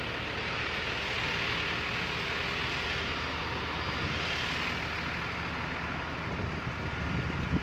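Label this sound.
engine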